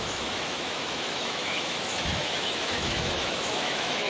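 Steady outdoor background hiss, broken by a couple of brief low rumbles of wind on the microphone a little past halfway.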